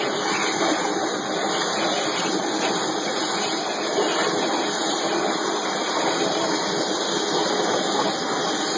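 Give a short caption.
Waterjet cutter's high-pressure jet cutting a sheet on the water-filled cutting table: a steady, unbroken hiss and rush of water.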